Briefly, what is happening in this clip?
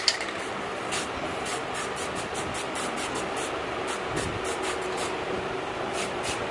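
Aerosol spray paint can spraying in many short hissing puffs.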